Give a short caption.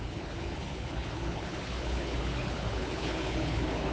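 Hot-air rework station blowing steadily at a low air setting, with a low fan hum under the rush of air, as it heats a replacement micro-USB charging port to solder it onto a phone's circuit board.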